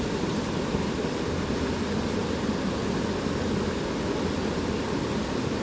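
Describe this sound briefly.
Buderim Falls waterfall pouring, a steady, even rush of falling water.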